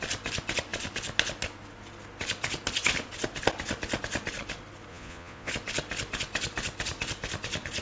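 A tarot deck being shuffled by hand: faint, quick card clicks and flutters in three bouts, with short pauses about one and a half and four and a half seconds in.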